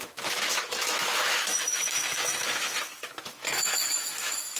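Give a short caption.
Dry chinchilla food pellets rattling and clicking as they are poured into a food bowl, in several bursts of rapid small clicks.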